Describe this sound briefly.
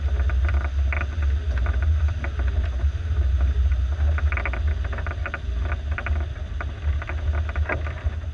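Suzuki SJ413's 1.3-litre four-cylinder engine running with a low, steady rumble as the jeep crawls over a rough, muddy trail, with frequent short knocks and rattles from the body and suspension over the bumps.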